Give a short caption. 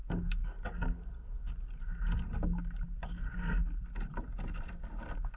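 Underwater sound picked up by a diver's camera: a steady low rumble with scattered clicks.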